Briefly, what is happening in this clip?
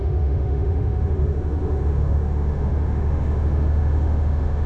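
Front-load garbage truck running with its packer working: a steady low engine and hydraulic rumble.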